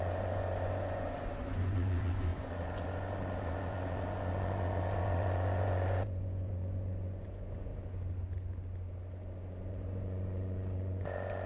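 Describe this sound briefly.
Ford Duratec four-cylinder engine of an open Seven-style kit car running under way, with wind and road noise.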